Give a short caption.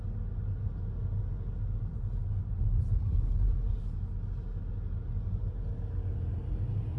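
Low, steady road and engine rumble heard inside the cabin of a Volkswagen Passat B6 driving slowly.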